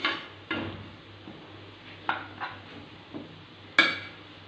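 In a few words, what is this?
spatula in pan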